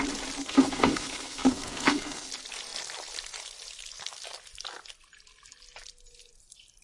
| - Description - |
Using an old manual water pump